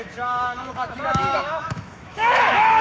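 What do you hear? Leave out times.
Men shouting on a five-a-side football pitch.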